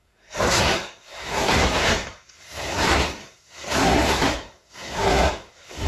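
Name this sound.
karate movements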